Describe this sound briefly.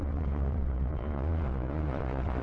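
Boeing 737 air tanker's jet engines making a loud, steady roar on a low pass as it drops fire retardant.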